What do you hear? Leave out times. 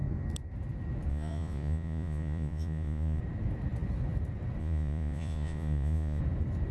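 Steady low rumble of a Shinkansen bullet train running at speed, heard from inside the carriage.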